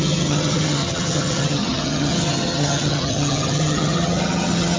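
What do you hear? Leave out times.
Small petrol engine of lawn equipment running steadily.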